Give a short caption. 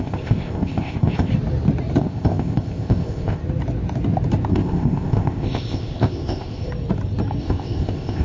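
Two stir sticks stirring thick epoxy enamel paint in two metal gallon cans at once, knocking and scraping against the can walls in an irregular run of clicks and knocks, over a steady low hum.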